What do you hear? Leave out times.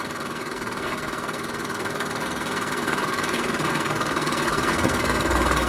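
Bowman E158 model steam engine running steadily under steam, a quiet even purr that grows gradually louder.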